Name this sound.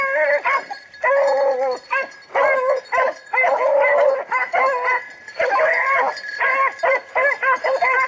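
hound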